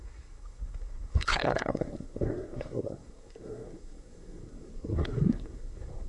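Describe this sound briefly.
Water sloshing.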